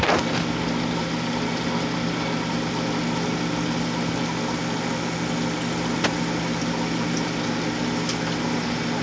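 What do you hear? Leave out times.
Steady low electrical hum of aquarium equipment such as the filter motor.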